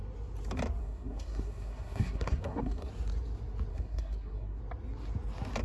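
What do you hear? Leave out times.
Car idling, a steady low rumble heard from inside the cabin.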